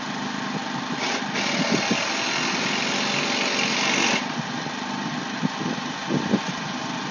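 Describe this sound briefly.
A motor hums steadily.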